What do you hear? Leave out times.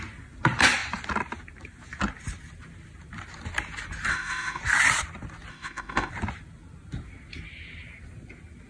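Plastic Blu-ray case being handled and snapped shut: sharp clicks.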